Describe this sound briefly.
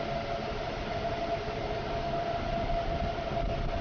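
Light-rail tram at an underground stop.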